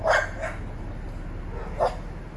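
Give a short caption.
A dog barking.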